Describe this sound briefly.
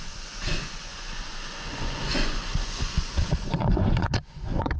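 Surf foaming and washing over a rock ledge right at the microphone.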